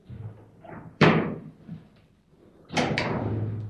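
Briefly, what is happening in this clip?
Table football in play: the ball striking the figures and the table's walls, with the rods clacking.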